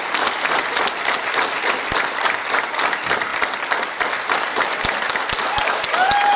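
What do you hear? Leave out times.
Theatre audience applauding steadily, a dense patter of many hands clapping.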